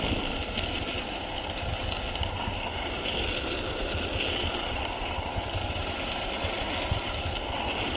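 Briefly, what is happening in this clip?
DIY electric longboard riding on asphalt: the wheels roll with a steady hiss and rumble, under a faint whine from its Turnigy Aerodrive SK3 6364 brushless motor and chain drive. A few knocks come from bumps in the road.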